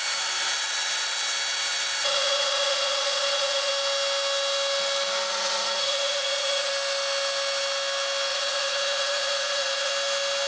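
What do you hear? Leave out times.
Home-built CNC router running as its spindle and small end mill carve hard foam: a continuous machine whine with several steady tones.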